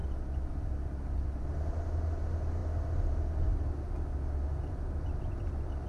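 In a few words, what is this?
motorhome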